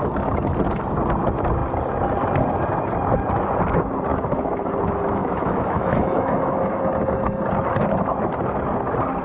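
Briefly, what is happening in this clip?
Thin sheet ice cracking and grinding against a plastic kayak hull as it breaks its way through.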